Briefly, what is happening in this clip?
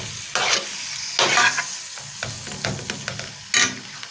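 Raw minced pork and beef starting to fry in a little oil in a pan, sizzling as they brown, with scattered clicks and scrapes as the meat is handled and stirred.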